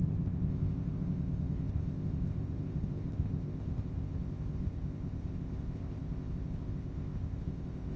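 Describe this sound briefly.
Airbus A330-200 jet engines heard from inside the cabin while the airliner taxis.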